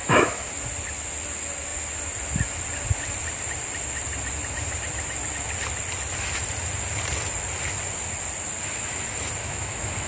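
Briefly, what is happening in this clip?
Steady high-pitched drone of insects, crickets or cicadas, over a low outdoor rumble, broken by a few light knocks and clicks.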